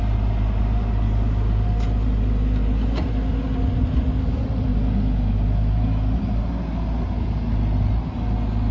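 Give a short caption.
JCB tracked excavator's diesel engine running steadily: a deep continuous rumble with a held tone above it.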